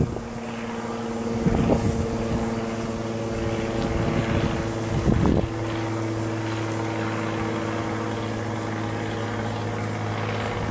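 Honey bee swarm clustered on a tree branch, humming steadily. The hum is broken by three short, louder bursts of noise.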